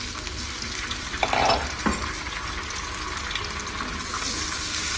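Chili-tomato sambal, just thinned with a little water, sizzling steadily in a nonstick wok, with a spatula stirring it and scraping the pan briefly about one and a half seconds in.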